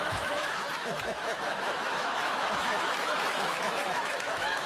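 Studio audience laughing steadily throughout.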